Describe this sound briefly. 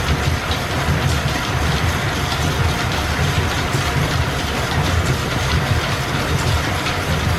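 Machine-shop machinery driven by steam-powered line shafting, running steadily: a continuous low rumble with mechanical noise above it.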